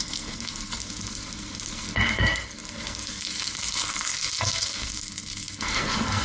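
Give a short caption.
Omelette sizzling in a frying pan, with a series of sharp clinks and knocks from the metal pan lid and pan.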